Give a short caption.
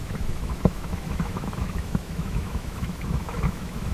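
Small waves lapping and sloshing against a small boat at the waterline, with a steady low rumble and scattered small splashes.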